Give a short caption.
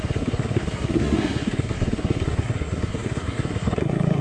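Yamaha WR four-stroke single-cylinder enduro motorcycle engine being ridden, its revs rising and falling continually with throttle and gear changes.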